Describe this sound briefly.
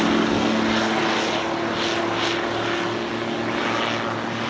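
Calidus autogyro's small piston engine and pusher propeller droning through a display flight.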